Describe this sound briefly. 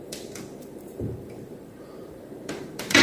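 Handling noises from a USB charging cable and a small plastic desk fan being moved about: scattered knocks, rustles and light clicks.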